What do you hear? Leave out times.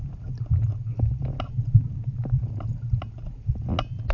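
Underwater breathing of a scuba diver on an Apeks regulator.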